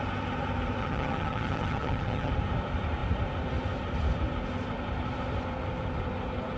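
Steady machine hum: several steady tones over a low rumble.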